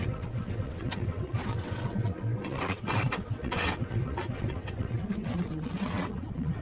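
Metal knocks and scrapes from working a homemade bottle-jack press brake loaded with a sheet of steel, a few sharp knocks spread through, busiest in the middle and near the end.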